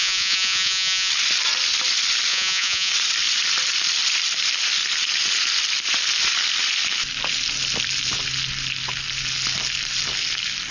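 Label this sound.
frying meat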